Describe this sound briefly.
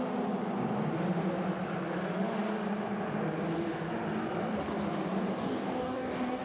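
Ford Fiesta RS WRC rally car's turbocharged four-cylinder engine revving hard while drifting, its pitch rising and falling as the throttle is worked.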